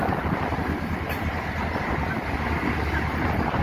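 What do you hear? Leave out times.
EMD GL18B diesel locomotive under way, heard close beside its hood.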